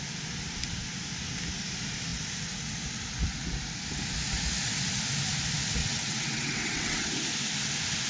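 River rapids rushing over smooth rock slabs: a steady, even rush of water that grows a little louder about three and a half seconds in.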